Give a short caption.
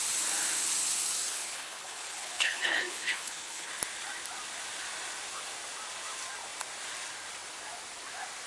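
Lawn sprinklers hissing as they spray.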